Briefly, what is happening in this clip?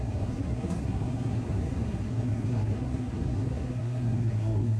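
Small-block Ford 302 V8 of a 1984 Fox-body Mustang bracket car idling, heard from inside the cockpit.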